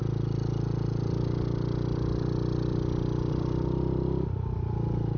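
Honda CRF50F pit bike's small air-cooled four-stroke single-cylinder engine running steadily under the rider. The engine note dips briefly about four and a half seconds in, then picks back up.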